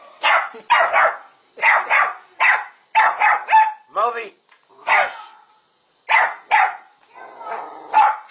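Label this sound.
dog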